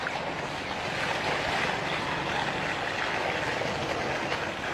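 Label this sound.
water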